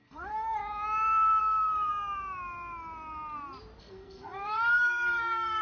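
Two domestic cats yowling at each other in a standoff: two long drawn-out wails, the first gliding slowly down and fading near four seconds in, the second rising in at about four and a half seconds, with a lower steady tone beneath them.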